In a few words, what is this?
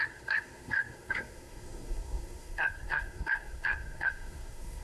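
turkey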